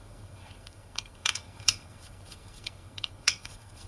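A small screwdriver working the screw terminals of a Bluetooth amplifier board, giving a string of light clicks and scrapes, the loudest about one and a half, two and three and a half seconds in.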